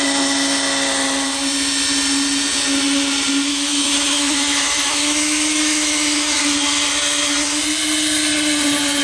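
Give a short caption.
Concrete poker vibrator running with a steady high hum in fresh concrete, compacting it around the rails of the new point.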